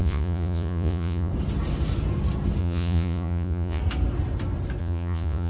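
Cabin ambience of a shinkansen car: a steady low rumble and hum, with a few light clicks and taps scattered through.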